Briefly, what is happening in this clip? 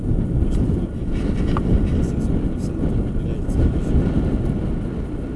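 Wind buffeting the camera microphone.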